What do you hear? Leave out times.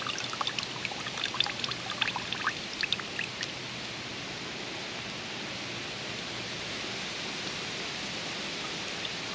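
A steady rushing noise.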